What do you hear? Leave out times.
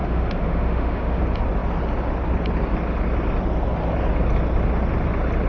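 Large truck's diesel engine running at idle.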